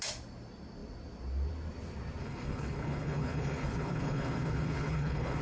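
A KDK 15WUD window exhaust fan being switched on: a sharp click, then about a second in its motor starts with a low hum. The whir of air grows louder as the blades spin up, and levels off to a steady run.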